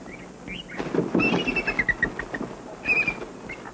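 Vultures and a tawny eagle squabbling at a carcass: short, high calls in quick runs, one falling series about one and a half seconds in and another call near the end, over low scuffling noise.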